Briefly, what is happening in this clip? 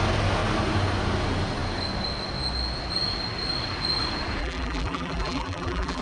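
A city bus driving past.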